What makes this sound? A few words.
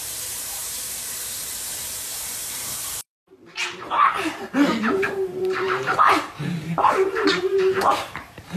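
baby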